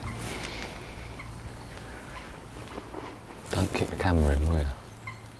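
A person's voice: one brief wordless utterance, about a second long, starting about three and a half seconds in, over a low steady outdoor background.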